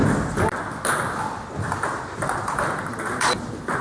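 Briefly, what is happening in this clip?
Table tennis ball clicking against bats and the table in quick succession during play, with voices in the background.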